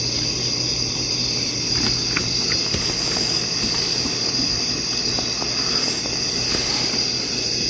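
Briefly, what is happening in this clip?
A steady, high-pitched chorus of crickets, with a few brief soft clicks over it.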